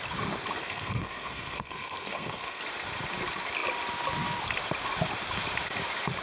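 Underwater sound picked up by a submerged camera: a steady water hiss with scattered clicks and crackles, one sharp click about two seconds in and a short louder rumble near the end.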